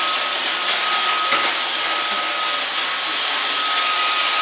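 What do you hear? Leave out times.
iRobot Roomba robot vacuum running: a steady whirring hum with a thin, steady high whine through it.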